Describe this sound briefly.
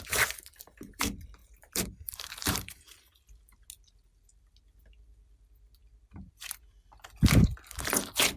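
Hands squishing, stretching and kneading a large lump of glossy slime with clay mixed in, giving clusters of sticky clicks and pops. There is a short quiet spell early on.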